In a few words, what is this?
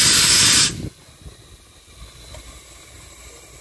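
steam locomotive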